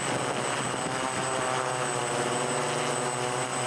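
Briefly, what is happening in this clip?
Camera drone's motors and propellers buzzing steadily, heard from the aircraft itself, with a constant high whine.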